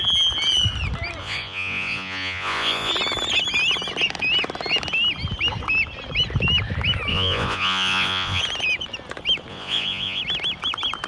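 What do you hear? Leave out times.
A pair of black-footed albatrosses calling during their courtship dance: many short, high, squeaky notes.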